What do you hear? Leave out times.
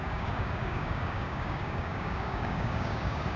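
Jet engines of an Airbus A300-600ST Beluga (General Electric CF6-80C2 turbofans) running at low power as it taxis, heard at a distance as a steady low rumble and hiss.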